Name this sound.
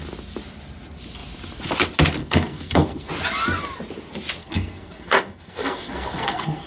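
table knocks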